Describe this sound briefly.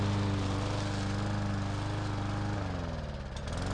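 Walk-behind rotary lawnmower's small single-cylinder engine running steadily under load while cutting tall grass and weeds.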